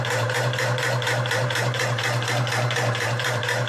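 Shop-built high-pressure air compressor running, its pistons pumping in an even clatter of about five strokes a second over a steady motor hum. It is building pressure toward its pressure-switch cut-off.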